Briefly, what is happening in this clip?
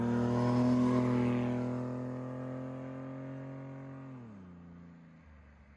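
Honda Acty kei van with a GIGA N1 aftermarket exhaust driving past. The engine note holds steady.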